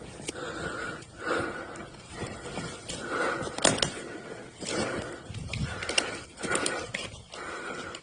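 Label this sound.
breathing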